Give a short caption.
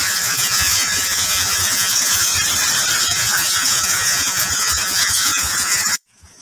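Steady hiss of rain falling on foliage and floodwater, with scattered faint ticks.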